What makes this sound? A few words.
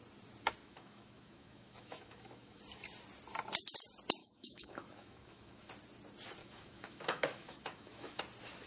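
pencil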